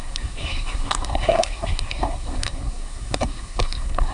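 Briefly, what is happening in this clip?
Water sloshing and splashing close to the microphone during swimming, over a steady low rumble, with many sharp knocks and clicks scattered throughout.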